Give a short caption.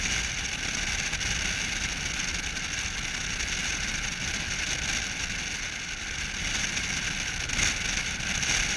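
Steady rumble of a vehicle driving at speed beside a moving empty coal train: tyre and wind noise on a vehicle-mounted microphone, mixed with the rolling of the empty coal cars' wheels on the rails.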